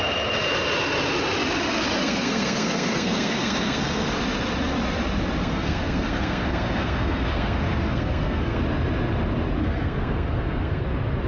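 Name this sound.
jet engine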